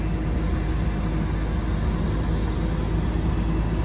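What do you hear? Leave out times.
Steady low drone of a pushback tug's engine as it pushes an Airbus A321 backward on a towbar, heard from inside the tug's cab, with the airliner's jet engine noise mixed in.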